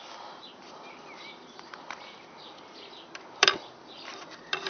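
Birds chirping faintly over outdoor background noise while a fabric stab-proof panel is handled. About three and a half seconds in there is one sharp knock, the loudest sound, and a few smaller clicks follow near the end.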